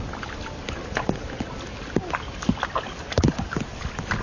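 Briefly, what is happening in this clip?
Hands sloshing and squelching through shallow muddy water while grabbing fish, with irregular sharp splashes and slaps.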